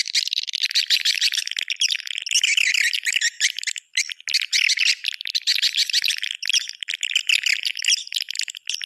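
Swiftlet lure call: many swiftlets twittering in dense, rapid high chirps, the sound used to draw swiftlets into a nesting house. There are brief breaks about three and a half and eight and a half seconds in.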